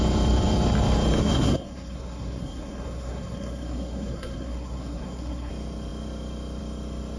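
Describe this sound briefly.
Tire changing machine at work mounting a tire on a wheel.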